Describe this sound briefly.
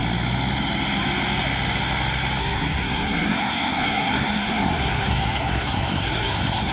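Swaraj diesel tractor engine labouring under the load of a full sand trolley, its revs rising and falling as it pulls through mud and water.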